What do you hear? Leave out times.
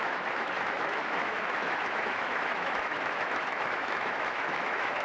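A roomful of diners applauding: dense, steady clapping from many hands.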